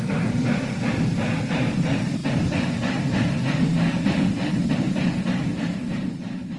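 Steam locomotive running, a steady rhythm of chuffs about three a second over a deep rumble, fading near the end and cutting off suddenly.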